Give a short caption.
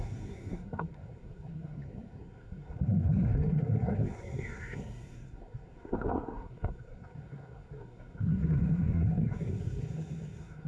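Scuba diver breathing through a regulator, heard underwater.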